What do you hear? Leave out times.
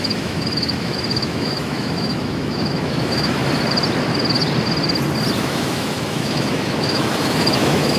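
Ambient percussion soundscape: a steady high, rapidly pulsing chirp like insects.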